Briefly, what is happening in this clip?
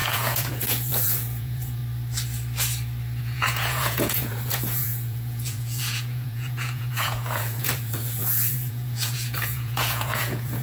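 Heavy cardstock pages of a large spiral-bound coloring book being turned and handled: scattered paper rustles and slides with a few light knocks.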